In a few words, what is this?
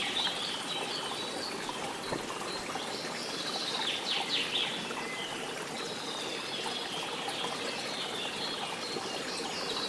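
bird song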